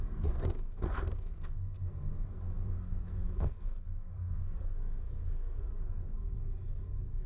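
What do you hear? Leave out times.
Nissan Pathfinder's engine and drivetrain rumbling from inside the cab as it drives over soft sand dunes.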